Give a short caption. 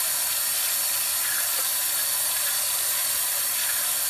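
Kitchen tap running steadily into a sink while glass mason jars are washed with a bottle brush.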